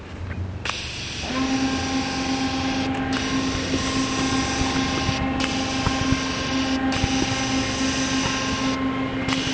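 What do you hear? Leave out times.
TIG welding arc on a laser-cut steel tab-and-slot engine mount: a steady hiss over a low electrical buzz.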